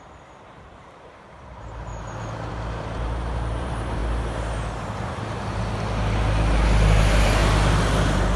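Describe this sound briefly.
Articulated lorry passing close by, its deep engine and tyre rumble building to a peak and fading away.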